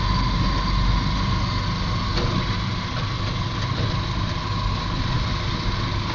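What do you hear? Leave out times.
A vehicle driving, heard from inside the cabin: a steady low engine and road rumble.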